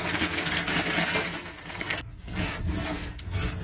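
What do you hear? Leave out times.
Dry wood-chip reptile bedding pouring from a plastic bag onto a growing pile: a steady crackling rustle of chips sliding and falling, with the bag crinkling. After a short pause, a hand spreads and rakes the loose chips.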